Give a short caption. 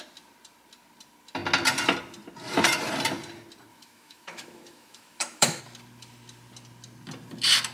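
Cuisinart countertop toaster oven being loaded and set: a series of separate metal clunks and clatters as the baking pan goes onto the wire rack, the door is worked and the dials are turned.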